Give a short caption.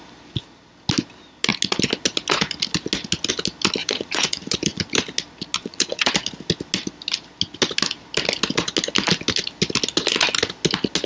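Fast typing on a computer keyboard, keys clicking in quick runs.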